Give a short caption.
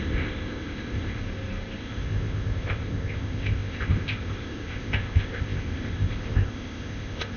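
CAT 345C demolition excavator's diesel engine and hydraulics running steadily, heard from inside the closed cab, with a few scattered sharp clicks and knocks.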